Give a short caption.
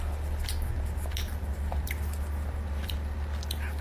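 Close-miked eating of grilled lobster: chewing and biting.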